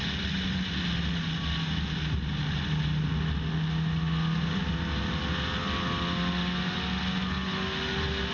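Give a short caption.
Dodge Neon race car's four-cylinder engine running hard at racing speed. Its pitch climbs and drops in a repeating cycle, several times over, as the throttle comes on and off, over steady wind and road noise.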